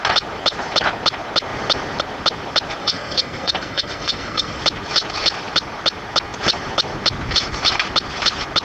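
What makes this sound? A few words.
ticking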